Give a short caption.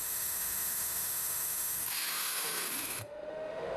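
Small DC motor running at 12 V from a bench power supply.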